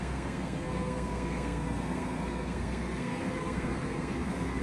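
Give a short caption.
Hino truck-mounted crane's diesel engine running steadily to drive the crane as it lifts a box truck, with a faint steady whine over the rumble.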